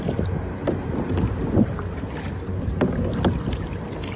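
Paddling a small kayak on a river: wind rumbling on the microphone, with a few short splashes and knocks from the paddle.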